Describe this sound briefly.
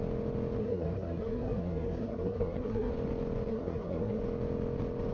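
Yamaha R7's parallel-twin engine pulling steadily at highway cruising speed, carrying a rider and a passenger.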